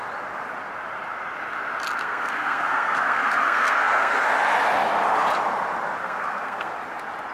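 Passing road traffic: a vehicle's tyre and road hiss swells to a peak about three and a half to four and a half seconds in, drops a little in pitch, then fades away.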